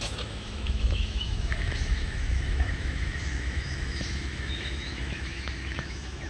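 Outdoor rural ambience: a low rumble with faint birds chirping and a thin, steady high tone that holds for a couple of seconds near the middle.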